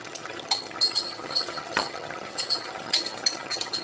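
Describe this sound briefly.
Potato and celeriac soup simmering in a stainless steel pot: irregular small bubbling pops over a steady hiss.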